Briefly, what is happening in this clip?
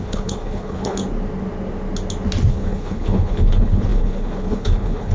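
Scattered, irregular key presses and clicks on a computer keyboard, with a few dull low knocks, over a steady low hum.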